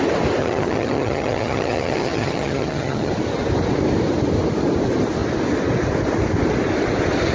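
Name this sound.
ocean waves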